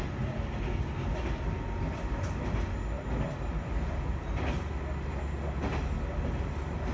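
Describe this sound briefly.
Diesel railcar running along the track, heard from inside: a steady low rumble of engine and wheels, with occasional sharp clacks as the wheels cross rail joints.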